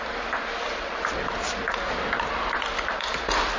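Table tennis rally: the ball clicks sharply off the paddles and bounces on the table, about a dozen quick clicks at uneven spacing. A louder burst of crowd noise comes near the end as the point finishes.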